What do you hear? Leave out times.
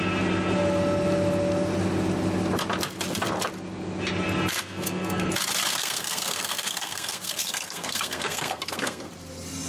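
Car dismantling machine running with a steady engine hum and a wavering hydraulic whine while its claw rips a car's boot lid away. Sharp metal cracks run through it.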